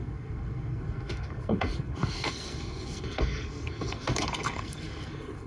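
A handful of short, sharp knocks and clicks in the middle seconds, from painting supplies and the taped watercolour board being handled and turned on a desk, over a low steady hum.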